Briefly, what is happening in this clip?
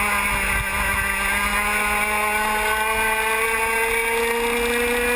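125 cc two-stroke racing kart engine at full throttle on a lap, heard onboard.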